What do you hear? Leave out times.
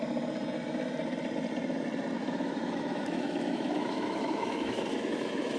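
Whine of radio-control electric motors: the Traxxas Spartan speed boat running on the water and the Traxxas TRX4 crawler driving at the shore.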